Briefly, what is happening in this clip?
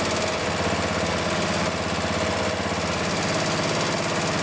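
Briggs & Stratton Intek engine of a Craftsman LT1000 lawn tractor running on a newly fitted replacement carburetor, its speed shifting a few times as the low-speed mixture needle is adjusted for a slow, smooth idle.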